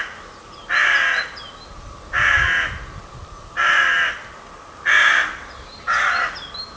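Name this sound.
crow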